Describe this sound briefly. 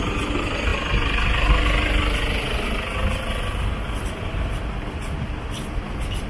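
City street traffic: a steady rumble of cars and trucks going by.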